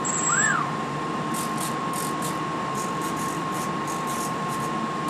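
A steady background hiss with a constant high tone. About half a second in, the small electric motor of a foam RC plane is blipped briefly: its whine rises and falls in pitch, with a thin high whine from the speed controller. A run of faint, irregular high ticks follows.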